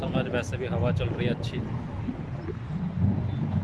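Indistinct speech in the first couple of seconds, over a low rumble of wind buffeting the microphone; after that the wind rumble goes on alone.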